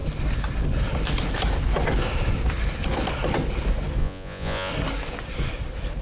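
Mountain bike being ridden, heard through a GoPro: a steady wind rumble on the microphone with rattles from the bike, and clusters of sharp clicks about two seconds and three seconds in.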